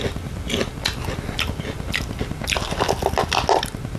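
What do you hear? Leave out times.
Crunchy Oh!Gamja potato stick snacks being bitten and chewed close to the microphone: irregular crisp crunches.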